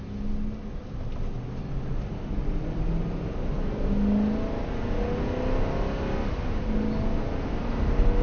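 Ford 5.4-litre Triton gas V8 heard from inside the cab as the pickup accelerates. The engine note climbs in pitch and drops back at each upshift of the automatic transmission, and the shifts come cleanly without delay.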